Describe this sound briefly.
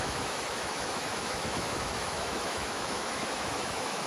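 A plaza water fountain, dozens of vertical jets splashing into a shallow pool, making a steady, continuous rush of falling water.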